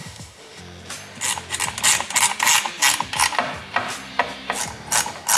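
Hand ratchet wrench clicking as a bolt is tightened on a metal mounting bracket. It starts about one and a half seconds in, then runs as a quick, regular run of about four or five clicks a second.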